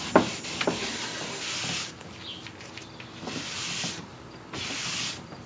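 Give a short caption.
Cloth and paper towel rubbing across wood veneer drawer fronts, wiping white gel stain on and the excess off.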